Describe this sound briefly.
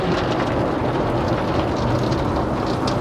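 Automatic tunnel car wash heard from inside the car's cabin: water and foam spraying onto the car and cloth brushes scrubbing over it, above a steady rumble of machinery.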